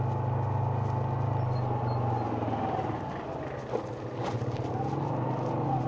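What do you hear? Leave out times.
Motorcycle engine running while riding.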